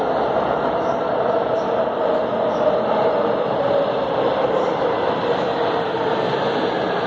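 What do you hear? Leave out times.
Metro train approaching along an underground station platform: a steady rumble with a whine that slowly falls in pitch as it comes in.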